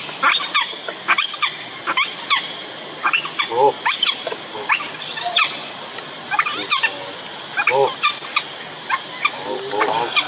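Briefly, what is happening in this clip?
Hungry baby macaque screaming and squealing. Long high wailing screams come first.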